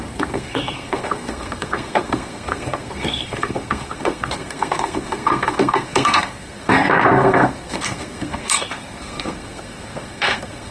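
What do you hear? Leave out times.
A screwdriver turning out a small screw from the coffee machine's black plastic housing, with light clicks and scraping.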